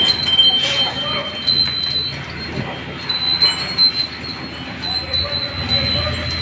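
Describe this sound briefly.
Small metal cattle bells tinkling on and off in high, thin notes as the tethered cows move.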